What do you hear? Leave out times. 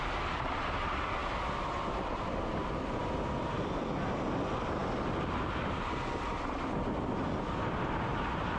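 Wind buffeting the microphone and tyre noise from a Dualtron X Limited electric scooter riding at speed, with a faint whine that drifts slowly up and down.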